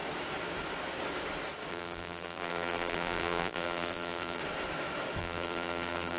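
DenaliWeld handheld laser welder welding with wire feed: a steady hissing noise. About three and a half seconds in it breaks off briefly and resumes as the welder switches from a continuous bead to pulse (scale) welding.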